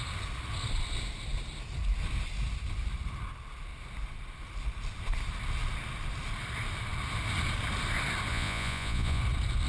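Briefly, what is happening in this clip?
Wind buffeting a helmet- or head-mounted GoPro in its housing and water rushing past a kiteboard planing over choppy sea, a steady rushing noise with a deep rumble.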